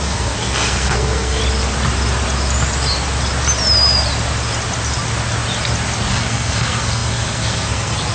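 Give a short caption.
Open-air field ambience: a steady low rumble with a few scattered bird chirps and a faint, evenly repeating insect-like ticking.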